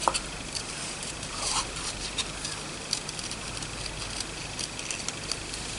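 Small scissors cutting around a stamped flower on cardstock by hand: faint, irregular snips and blade clicks, a little louder just after the start.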